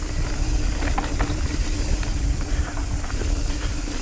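Nukeproof Scout 275 hardtail mountain bike descending a dry, dusty dirt trail: steady wind rush on the microphone and tyre noise over loose ground, with a few short knocks and rattles from the bike.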